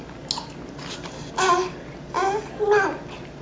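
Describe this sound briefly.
A toddler babbling: a string of short, high wordless vocal sounds.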